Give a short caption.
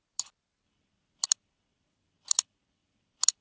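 Computer mouse clicks at irregular intervals, mostly single with a few quick pairs like double-clicks, each short and sharp with silence between.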